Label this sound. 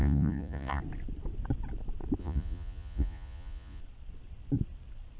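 underwater diving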